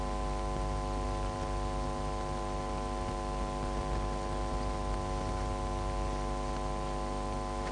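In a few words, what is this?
mains hum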